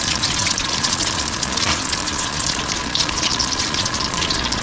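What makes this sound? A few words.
deep frying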